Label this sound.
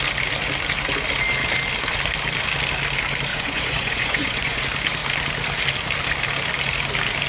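water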